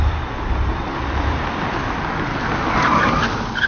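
Volvo police car driving up and pulling to a stop, its engine and tyres giving a steady low rumble on the road, with a brief squeal of brakes or tyres about two and a half seconds in as it slows.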